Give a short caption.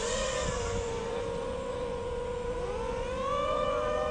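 Brushless electric motors of an FPV quadcopter whining in flight, the pitch rising and falling with the throttle.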